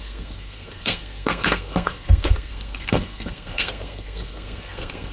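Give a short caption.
Transformers Rescue Bots Heatwave plastic toy being twisted and transformed by hand: irregular clicks and knocks of hard plastic parts snapping into place and bumping.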